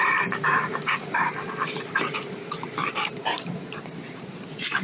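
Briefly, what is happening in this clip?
Two dogs making short, irregular noises close up as they mouth and nibble at a hand through a fence.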